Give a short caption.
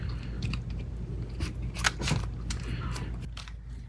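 A metal utensil beating an egg in a ceramic bowl.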